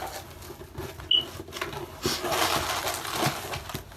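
Rustling and crinkling of packaging being handled while an item is taken out of a cardboard shipping box, with a sharp click a little over a second in.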